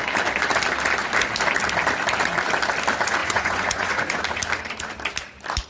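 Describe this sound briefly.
Audience applauding.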